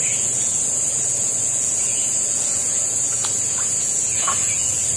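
Steady high-pitched drone of forest insects, with a few faint ticks and a soft plop on the water about four and a half seconds in as the lure is worked at the surface.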